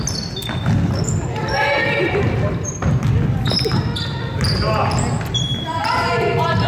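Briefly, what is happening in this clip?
Basketball being dribbled on a hardwood gym floor, with short high sneaker squeaks and the shouting and chatter of players and spectators, echoing in the large hall.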